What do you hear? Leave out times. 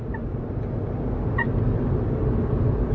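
Steady road and engine noise inside a car cabin at motorway speed.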